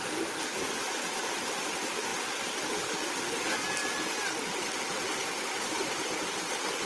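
River water running steadily over rocks, a constant rushing hiss.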